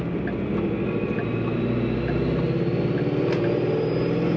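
Paxton-supercharged Ford Mustang GT's Coyote V8 running as the car drives, heard from inside the cabin, getting a little louder about half a second in.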